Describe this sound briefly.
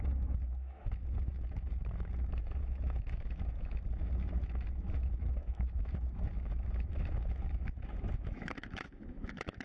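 Mountain bike ridden fast on a dirt trail: wind buffeting the action camera's microphone gives a steady low rumble.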